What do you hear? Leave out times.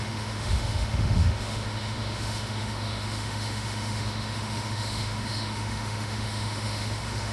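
Birds chirping in the background, many short falling chirps throughout, over a steady low hum.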